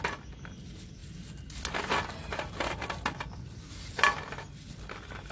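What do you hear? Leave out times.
Metal tongs and stainless steel plates clinking and scraping as pieces are picked up and moved between the plates: a scattering of sharp clinks.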